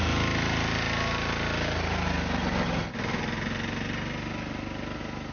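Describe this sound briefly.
VST Shakti 130 DI power tiller's single-cylinder diesel engine running steadily with a fast chatter as it tows a trailer.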